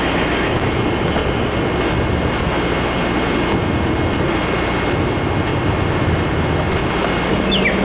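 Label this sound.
outdoor ambience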